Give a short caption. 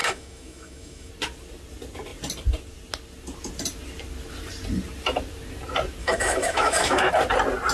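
Scattered light clicks and short rustling stretches from hands working a domestic sewing machine, as threads are drawn through under the presser foot.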